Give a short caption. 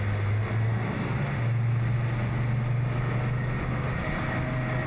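Twin Suzuki outboard motors running hard as the catamaran cruises, over a steady rush of wind and churning water.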